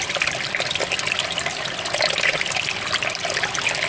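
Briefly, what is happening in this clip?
Water trickling steadily from tier to tier of a small terracotta-pot fountain and splashing into the water-filled bottom pot, with a constant patter of small splashes.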